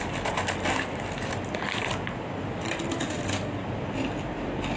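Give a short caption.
Plastic wrapper crinkling and rustling in the hands, with scattered sharp crackles and tearing sounds.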